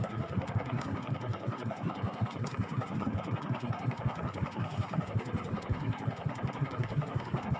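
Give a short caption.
Small engine running steadily at an even speed, with a rapid, regular chugging beat.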